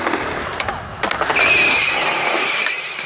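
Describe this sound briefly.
Skateboard wheels rolling on concrete, broken by several sharp clacks of the board popping and landing.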